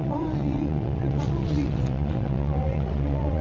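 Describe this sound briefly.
Bus engine and road noise heard from inside the passenger cabin.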